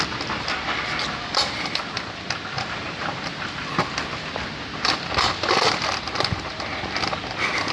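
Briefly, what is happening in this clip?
Scattered sharp clicks and knocks over a low steady hiss.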